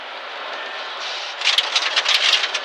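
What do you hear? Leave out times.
Steady engine and road noise inside the cabin of a Dodge Neon SRT-4 rally car at speed on a snowy gravel road.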